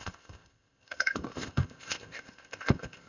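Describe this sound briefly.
Irregular workshop handling of VW air-cooled engine parts on a workbench: metal knocks, clinks and scrapes with some rustling.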